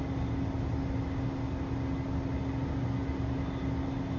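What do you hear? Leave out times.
Cabin noise inside a Queensland Rail New Generation Rollingstock (NGR) electric train running along the line: a steady low rumble with a constant hum and a few faint higher tones.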